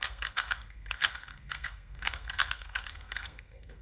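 Plastic 3x3 Rubik's cube being turned by hand through a sequence of twists, its layers clicking in quick runs of sharp clicks.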